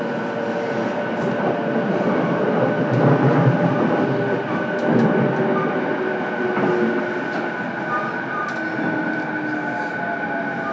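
Running sound heard inside a JR East E233-8000 series electric motor car: a steady wheel-and-rail rumble, with whining tones from the traction motors and inverter that hold or slowly glide in pitch, and occasional ticks over the track.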